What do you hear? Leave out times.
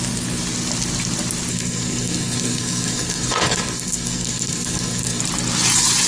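Onion-tomato masala frying in oil in a nonstick pan, with a steady sizzle.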